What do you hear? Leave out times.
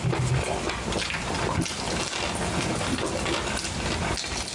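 Close-miked chewing and lip-smacking on a mouthful of grilled chicken leg: a steady, dense run of wet clicks and smacks.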